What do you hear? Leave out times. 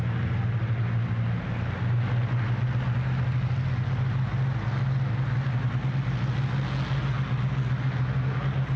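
Piston aero engines of a vintage aircraft taxiing on the airfield, a loud, steady low drone.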